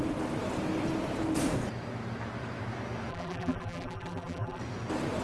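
Escalator machinery running with a steady mechanical rumble and a recurring hum. About one and a half seconds in, the sound cuts abruptly to a quieter, even low hum, and the rumble comes back near the end.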